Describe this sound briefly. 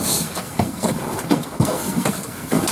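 Wind buffeting the microphone and choppy water slapping against a small boat's hull, in uneven gusts and splashes.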